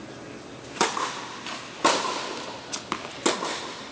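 Tennis balls struck by rackets and bouncing on an indoor court: a serve about a second in, then several more sharp hits and bounces, each ringing briefly in the large hall.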